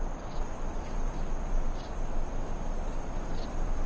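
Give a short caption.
Insects chirping.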